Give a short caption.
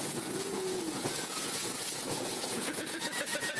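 Heavy rain, with hail by the uploader's tags, pelting a parked car's roof and the ground.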